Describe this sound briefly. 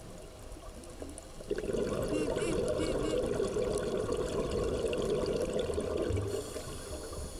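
Scuba diver's exhaled air bubbling out of the regulator underwater.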